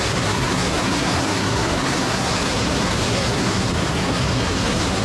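Small mountain waterfall rushing close by: a loud, steady noise of falling water.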